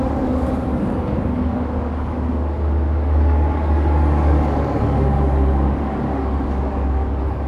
highway, Traffic sound
Zoom H2n MS+XY
Linkou District, 西部濱海公路6000號